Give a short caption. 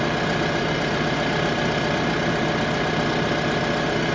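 Tractor engine idling steadily at about 900 RPM while its hydraulic pump pushes oil through a flow meter on the loader's third-function lines.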